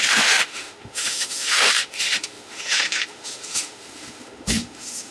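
Plastic bubble wrap crinkling in several short bursts as it is handled around a full-size football helmet, with a dull thump near the end.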